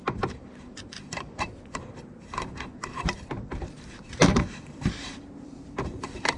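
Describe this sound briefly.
A cat's fur and face rubbing and bumping against a camera lying on the floor.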